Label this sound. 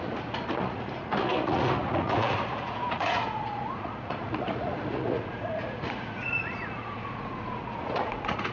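trash can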